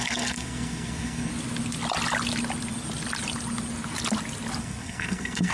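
Hands squelching and splashing in shallow muddy water, with a handful of short wet slaps, the loudest about two seconds in and near the end, over a steady low hum.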